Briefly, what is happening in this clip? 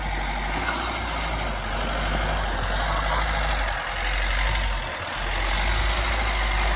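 Car engines running as a Fiat Panda 4x4 drives up a snowy slope past an SUV.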